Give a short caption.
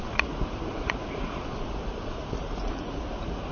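Meadow bunting calling.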